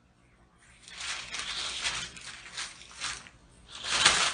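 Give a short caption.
Scratching and rustling as cats move in and against a white plastic top-entry cat box. There are four rough, scratchy bursts.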